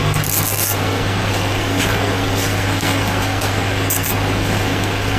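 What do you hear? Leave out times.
Handling noise of electrical cables being routed by hand through a 3D-printed plastic unit.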